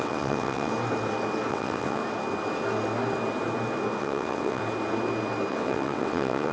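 Moving walkway running with a steady low mechanical hum, over the ventilation hiss of a large terminal hall. A faint steady high whine sits on top.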